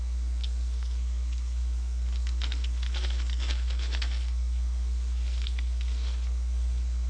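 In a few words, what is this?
paper bag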